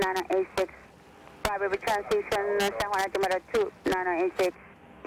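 Speech over the cockpit radio and intercom, thin-sounding and cut by frequent sharp clicks, with two short pauses, about half a second in and near the end.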